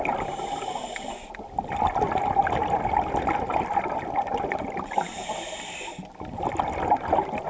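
A diver breathing through a regulator underwater: two hissing breaths about four and a half seconds apart, over a steady muffled bubbling and crackling wash.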